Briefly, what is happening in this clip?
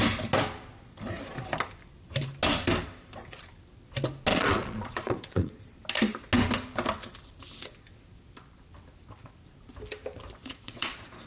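Plastic water bottles being flipped and landing on a granite countertop.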